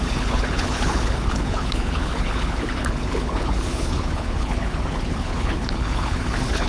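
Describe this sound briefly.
Wind on the microphone, a steady rumbling hiss, with a steady low hum beneath it and a few faint ticks.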